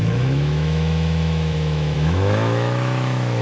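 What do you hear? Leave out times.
Rally car engines launching from a gravel stage start.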